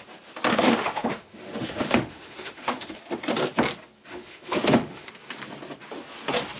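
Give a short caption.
Cardboard packaging and plastic wrap being handled and pulled away while unpacking a bandsaw: irregular bursts of rustling, crinkling and scraping.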